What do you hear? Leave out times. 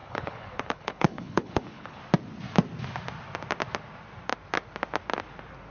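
Fireworks display.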